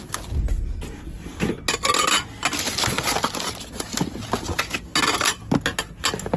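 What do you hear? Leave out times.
A stack of pressed-glass cake plates clinking and knocking against each other as they are handled and lifted out of their box.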